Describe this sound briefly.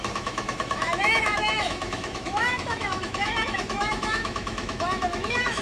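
Electric corn mill running steadily as it grinds fresh corn into masa.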